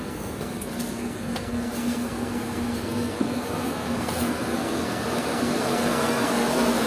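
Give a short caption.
Steady background noise of a busy airport terminal and transport area, with a constant low machine hum running under it.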